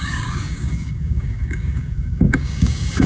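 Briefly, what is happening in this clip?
Steel kitchen knife edge stroked across a whetstone in finish sharpening: a few gritty, hissing strokes with short breaks between them.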